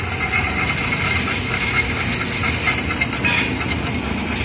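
Motorized sugarcane juice crusher running, its flywheels and geared rollers turning with a steady low mechanical rumble.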